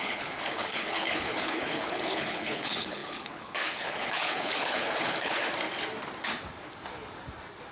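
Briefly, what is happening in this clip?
Plastic baby walker rolling on a hardwood floor: a continuous rattling rumble of its wheels that swells and fades as it moves.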